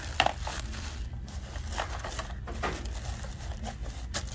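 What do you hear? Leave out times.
Clear plastic wrap on a tennis racket crinkling and crackling as the racket is handled and turned over, with irregular sharp crackles.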